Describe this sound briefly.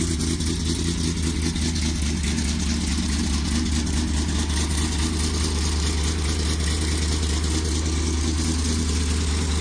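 451 stroker big-block V8 in a 1973 Plymouth Satellite idling steadily just after a cold start, running smoothly.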